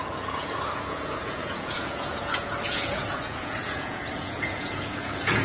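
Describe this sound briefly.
Steady hiss from a steel pot of hot oil on a gas stove.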